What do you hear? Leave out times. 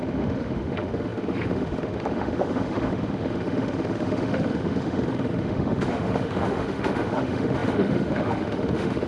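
Small petrol outboard motor on an aluminium boat running steadily at low speed, a continuous low rumble.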